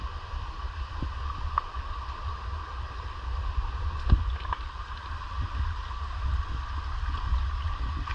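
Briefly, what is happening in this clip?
A shallow creek running and babbling steadily, under a constant low rumble on the microphone.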